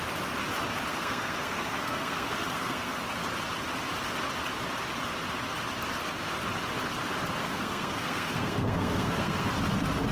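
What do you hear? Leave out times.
Heavy rain falling steadily in a thunderstorm.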